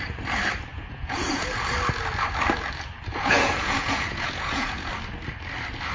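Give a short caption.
Small servos of a two-axis pan-and-tilt camera mount whirring in short, irregular bursts as the cockpit FPV camera is swung about.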